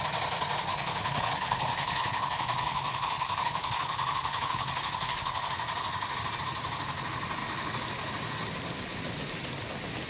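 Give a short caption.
Live steam scale model of the Union Pacific 4-8-4 Northern UP-828 working hard up a heavy grade on wet rail.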